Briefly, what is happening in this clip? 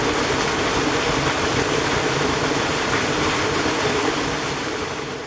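Small waterfall on a forest stream.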